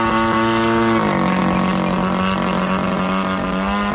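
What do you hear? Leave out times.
The 55cc two-stroke gas engine of a giant-scale RC Edge 540 aerobatic plane, running in flight.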